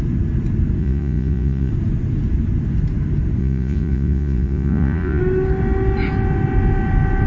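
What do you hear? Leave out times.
Cabin noise of an Airbus A330 airliner on approach: the steady, deep roar of the engines and airflow.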